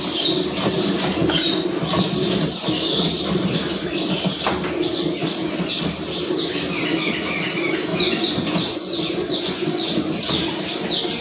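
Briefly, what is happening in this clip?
A cow being hand-milked into a steel pail.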